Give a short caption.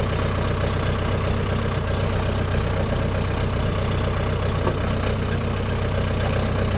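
The Ford diesel engine of a 1996 Ford 5550 backhoe runs steadily while the backhoe arm and extendable dipper stick are worked hydraulically.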